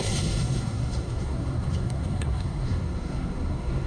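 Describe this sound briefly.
Black vultures pecking at a food pile right by the microphone.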